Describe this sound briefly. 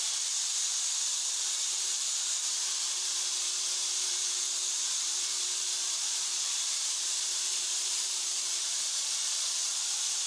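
Corded handheld electric ULV cold fogger running steadily, its motor and blower making a constant high hiss as it sprays a disinfectant mist.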